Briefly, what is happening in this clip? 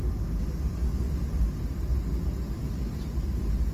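Seoul Subway Line 7 electric train heard from inside the carriage while running at speed across a river bridge: a steady low rumble of wheels on rails and running gear.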